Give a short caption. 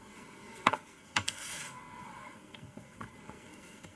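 Handling noise from a handheld plastic gloss meter as it is lifted and set down on its calibration reference tile.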